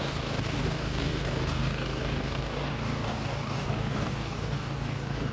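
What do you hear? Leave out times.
Troy-Bilt Storm 2410 two-stage snowblower's single-cylinder PowerMore engine running steadily under load as it cuts and throws snow.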